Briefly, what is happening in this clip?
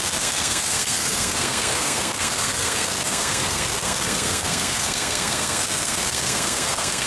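Heavy rain pouring steadily onto a concrete driveway and lawn in a thunderstorm.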